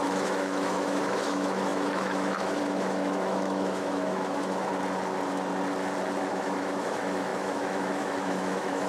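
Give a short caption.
Gas lawn mower engine running steadily at a constant speed while cutting grass.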